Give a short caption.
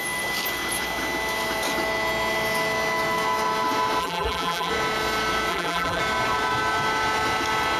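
BART train running through a tunnel, heard from inside the car: a rumble that grows gradually louder.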